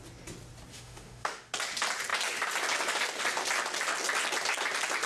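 A small group of people applauding, the clapping starting abruptly about one and a half seconds in and going on steadily.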